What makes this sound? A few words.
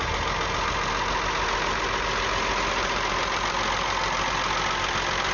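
tractor engine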